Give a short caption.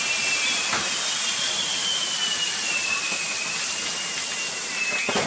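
Fireworks on a burning pyrotechnic figure: a steady, loud hiss of fountains, with whistling fireworks one after another, each gliding down in pitch, and several sharp cracks.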